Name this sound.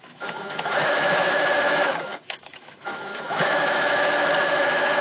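sewing machine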